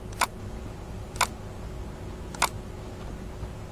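Three single computer mouse clicks about a second apart, over faint room tone.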